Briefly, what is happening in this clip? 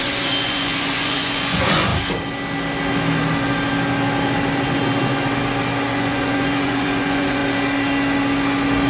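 A Haas VF-3SS machining centre running, with a steady hiss and a steady hum.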